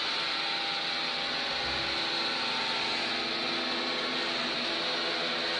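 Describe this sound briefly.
Rock band playing live, heard through a lo-fi bootleg recording: a dense wall of distorted, hissy noise with a few faint held notes, at a steady level throughout.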